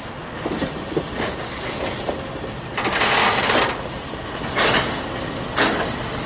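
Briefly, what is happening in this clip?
Freight train of grain hopper wagons rolling past.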